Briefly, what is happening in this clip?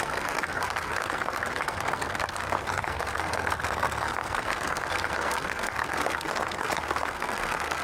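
Large crowd applauding steadily: dense, unbroken clapping.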